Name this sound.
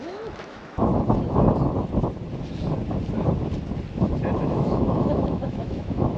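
wind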